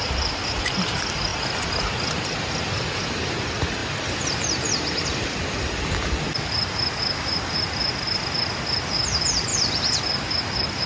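Rural outdoor ambience: a steady high-pitched insect trill, with short falling bird chirps about four and a half and nine and a half seconds in and a few faint clicks near the end.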